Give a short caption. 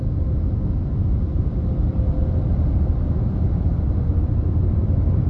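Automatic car wash dryer blowers blowing air over the car, a loud steady rush heard from inside the car.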